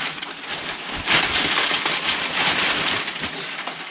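Plastic packaging rustling and crinkling as it is handled and pulled apart, louder from about a second in.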